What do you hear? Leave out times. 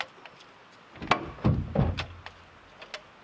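Scattered knocks, thumps and clatters of a pickup truck being loaded.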